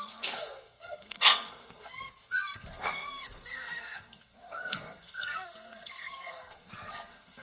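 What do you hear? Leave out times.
A litter of four-week-old Vizsla puppies yipping and whining over one another: many short, high cries that rise and fall in pitch, overlapping and coming thick and fast.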